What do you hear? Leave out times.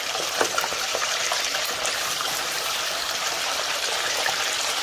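Raw chicken pieces deep-frying in hot oil in a karahi: a steady, loud sizzle.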